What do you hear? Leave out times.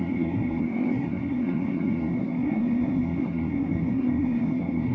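Boeing 737-800's CFM56 turbofan engines running steadily during the climb-out, heard inside the cabin by the wing: a constant loud drone with a strong low hum and a thin high fan whine over rushing air.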